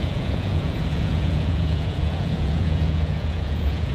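Plymouth Superbird's V8 rumbling steadily at low speed as the car creeps past in slow traffic.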